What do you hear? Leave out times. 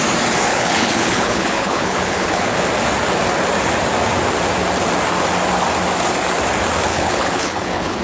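Several Lionel O-gauge model trains running on three-rail track: a steady rumble and clatter of wheels and motors.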